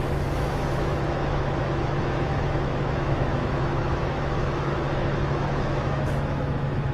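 Steady city street ambience: continuous traffic noise with the low, even hum of an idling engine underneath.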